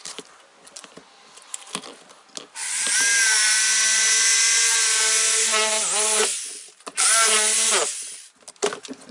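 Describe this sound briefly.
Hand work on a plastic sheet at a metal workbench: rubbing, scraping and the clatter of tools being picked up and set down.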